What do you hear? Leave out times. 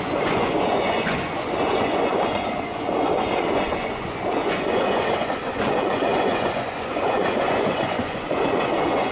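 Container wagons of a freight train rolling past close by.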